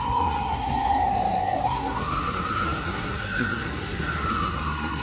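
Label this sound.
siren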